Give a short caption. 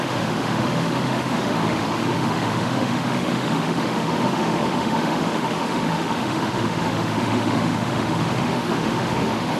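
Steady background noise: an even hiss with a low hum and a faint, thin high tone, unchanging throughout.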